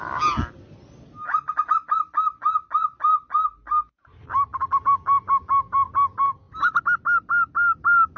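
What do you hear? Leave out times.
Zebra doves cooing.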